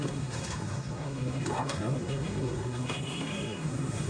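Busy street ambience: a steady low hum of motorbike traffic under background chatter, with a brief high-pitched tone about three seconds in.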